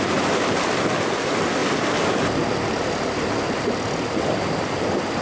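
Swollen, muddy floodwater river rushing past in a loud, steady wash of noise.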